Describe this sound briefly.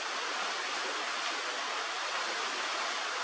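Steady rushing of a river.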